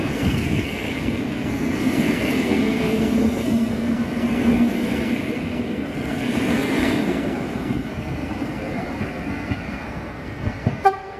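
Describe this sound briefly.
Polish EN57 electric multiple units running through a station. One train approaches with a rumble and a hum.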